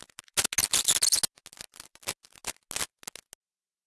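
A paper strip rustling and crinkling as it is wrapped around the arms of a bow-maker template: a dense burst of crackling about half a second in, then scattered light clicks and scrapes that stop shortly before the end.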